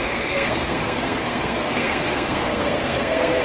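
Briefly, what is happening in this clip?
Water park din.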